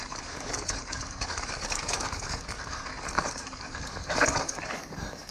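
Mountain bike rolling fast down a dry dirt and gravel trail, heard from a camera on the rider: a steady rush of wind and tyre noise with frequent small clicks and rattles from the bike, and a louder surge about four and a half seconds in.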